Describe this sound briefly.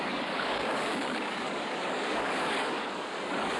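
A steady, dense rushing noise, like wind, with no distinct knocks or impacts.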